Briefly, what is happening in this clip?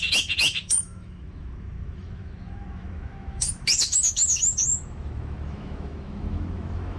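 Orange-headed thrush singing loud phrases of quick, repeated down-slurred whistles.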